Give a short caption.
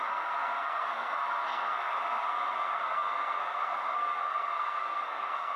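Model freight cars' wheels rolling along the track.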